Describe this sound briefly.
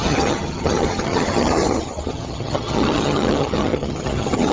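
Loud, continuous grinding rumble of a shovel sliding fast down a packed-snow slope, swelling and easing as it goes.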